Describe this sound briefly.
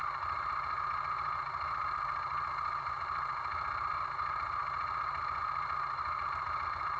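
Hyosung GD250N (Exiv 250N) motorcycle's single-cylinder engine idling steadily in neutral while the bike stands still.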